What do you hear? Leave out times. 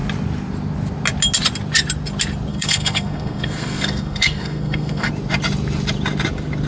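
An aluminium caliper cover being fitted by hand over a six-piston Brembo brake caliper: scattered scrapes and light metallic clicks and clinks as the cover and its small retainer clip hardware are worked into place.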